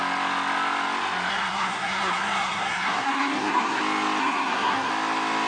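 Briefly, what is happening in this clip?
Yamaha Rhino 450's single-cylinder four-stroke engine pulling the vehicle along.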